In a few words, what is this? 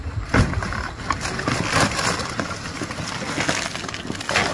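rustling leaves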